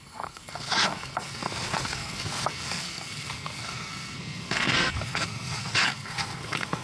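Footsteps and body movement of a person scrambling over rock and grass: irregular knocks and scrapes with clothing and gear rustling close to the microphone, in louder surges about half a second in and again around four and a half to six and a half seconds in.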